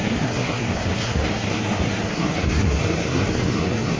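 Wind buffeting the microphone in uneven gusts, over a steady hiss of sea surf washing onto a sandy shore.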